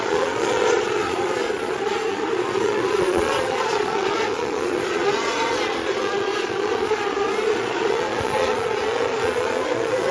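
Several winged micro sprint cars running laps on a dirt oval, their high-revving engines rising and falling in pitch together as they accelerate out of the corners and lift off going in.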